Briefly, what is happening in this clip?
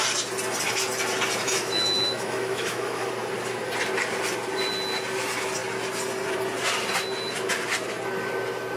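Kitchen cooking sounds.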